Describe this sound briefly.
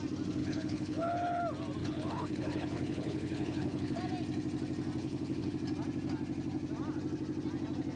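A competition car audio system playing a loud, steady low bass tone that drones without a break through a timed dB drag run.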